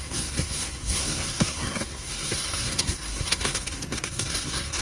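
Aluminium foil wrapped around a burrito crinkling as it is pulled open by hand, as scattered small crackles that come thicker in the second half.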